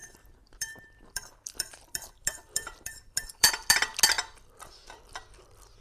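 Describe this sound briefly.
Metal fork scraping and clinking against a ceramic bowl as noodles are forked up, a quick run of sharp clicks.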